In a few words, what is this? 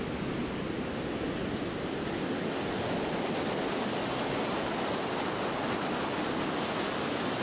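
water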